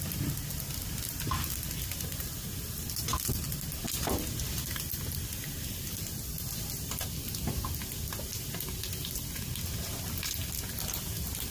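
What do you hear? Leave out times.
Food frying on a camp griddle: a steady sizzle with scattered crackles and pops of hot fat.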